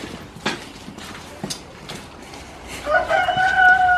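A few light knocks, then about three seconds in a rooster crows, ending on one long held note.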